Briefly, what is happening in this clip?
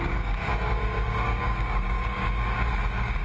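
Onboard sound of the CorteX Xecution Ford Mustang race car's engine under hard acceleration on track, buried in heavy wind and road rumble. The engine note climbs and falls with gear changes.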